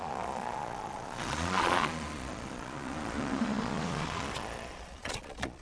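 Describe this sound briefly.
Volkswagen police estate car driving up and slowing alongside.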